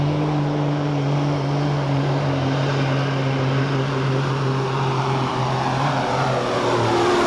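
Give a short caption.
Mack semi truck's diesel engine running hard under full load while it pulls the sled.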